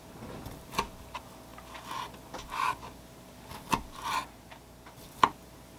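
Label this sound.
knife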